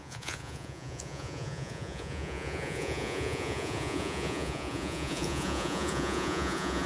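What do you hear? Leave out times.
Four-wheel-drive engines running at low speed as a Jeep Wrangler Rubicon crawls up a rutted dirt track.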